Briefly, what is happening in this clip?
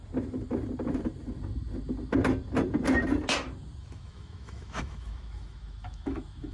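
Hand screwdriver undoing the screws of a Daikin indoor unit's galvanised sheet-metal cover: scattered clicks and metal-on-metal scrapes.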